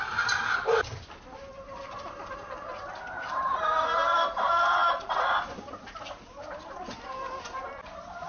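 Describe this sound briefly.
A flock of chickens clucking.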